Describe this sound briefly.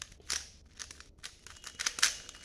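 3×3 speedcube being turned fast by hand through a full solve: dense runs of plastic clicking and rattling as the layers turn, in bursts broken by short pauses.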